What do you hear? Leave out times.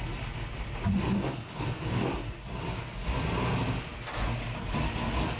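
A vehicle engine running with a steady low rumble.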